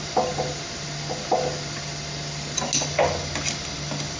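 A few light metallic clicks and taps as a steel top hat bushing is fitted into a hollow chisel morticer's spindle and worked with an Allen key. The sharpest click comes about three seconds in. A faint steady hum runs underneath.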